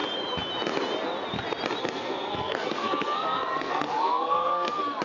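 Aerial fireworks bursting in quick succession, a dense run of sharp bangs and crackles.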